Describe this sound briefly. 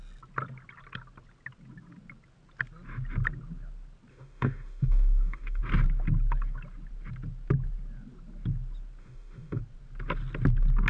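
Knocks and bumps on the hull of a small 12-foot Sears Gamefisher boat rocking on open water, with gusts of wind buffeting the microphone.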